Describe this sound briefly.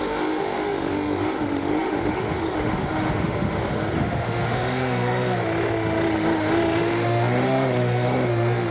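Engine and propeller of a Wrong Way RC Slide 58 aerobatic model plane running steadily in a hover, its pitch wavering slightly up and down with small throttle changes.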